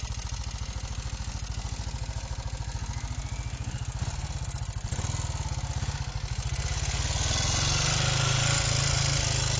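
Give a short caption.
Engine of a vintage Moto Guzzi trials motorcycle running under a rider's throttle.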